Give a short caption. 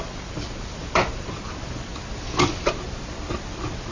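Scattered sharp clicks and taps from an Intel NUC mini PC's bottom cover and captive corner screws being worked by hand while the cover is pried loose.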